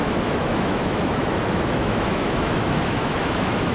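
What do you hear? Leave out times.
River rapids rushing steadily: an even, unbroken wash of moving whitewater.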